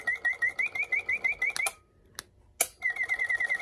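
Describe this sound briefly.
A restored 1950s automaton singing bird chirping.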